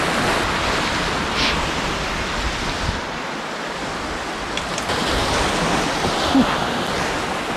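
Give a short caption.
Steady rush of a small sea swell washing onto a rocky shore.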